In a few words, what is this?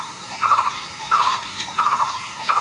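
animal call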